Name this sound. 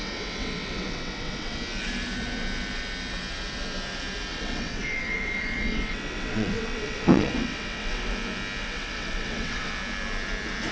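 hair trimmer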